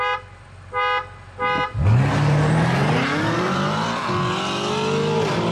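A car horn toots three times in quick succession. Then a BMW M5 F90's twin-turbo V8 accelerates hard, its pitch climbing and dropping at each upshift.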